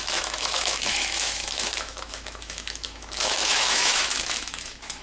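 Clear plastic sleeve crinkling and rustling as a rolled diamond-painting canvas is slid out of it, louder for about a second around three and a half seconds in.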